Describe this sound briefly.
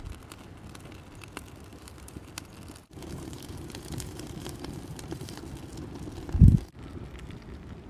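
Newly lit wood fire of birch bark and split kindling crackling in a clay-pot smoker, with many small sharp crackles and pops.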